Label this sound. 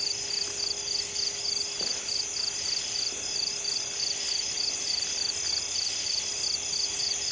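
cricket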